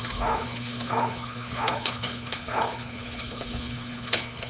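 Philips masticating slow juicer running under load: a steady low motor hum as its auger crushes apple and leafy vegetables fed down the chute. Four short squeaky bursts come in the first three seconds, and a sharp crack comes near the end.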